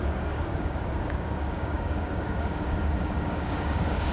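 BNSF freight train with several diesel locomotives approaching: a steady low engine rumble that grows slightly louder toward the end as the train nears.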